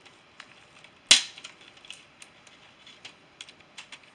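Plastic Guess Who character tiles being flipped down on the game board: one sharp, loud clack about a second in, then a scattering of lighter clicks.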